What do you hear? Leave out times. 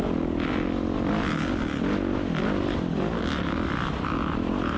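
Dirt bike engine running steadily under way on a rough trail, heard from on the bike, with scattered knocks and scrapes from the ride.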